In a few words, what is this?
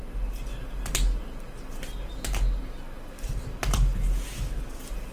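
clicks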